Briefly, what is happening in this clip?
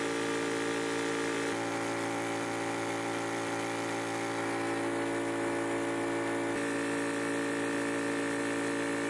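Yong Heng 4,500 psi high-pressure PCP air compressor running steadily with an even motor-and-pump hum while filling an air tank.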